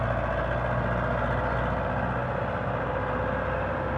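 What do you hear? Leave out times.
Belarus 510 tractor's diesel engine working under load, pulling a trolley loaded with soil that is stuck in deep mud.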